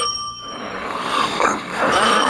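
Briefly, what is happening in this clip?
Telephone ringing.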